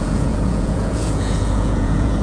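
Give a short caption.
JCB 3DX backhoe loader's diesel engine running steadily under load while the backhoe digs into an earth bank. A few sharp knocks of the bucket against soil and stone.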